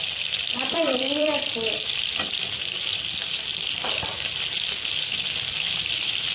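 Masala-coated fish pieces shallow-frying in hot oil in a pan, a steady crackling sizzle.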